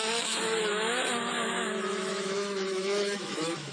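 Standard-class autocross race cars' engines revving hard, the pitch climbing and dropping again and again as the cars race over the dirt track.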